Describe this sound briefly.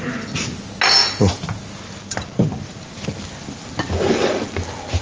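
Kitchenware being handled on a counter: a few separate sharp clinks and knocks of pots, a bowl and utensils.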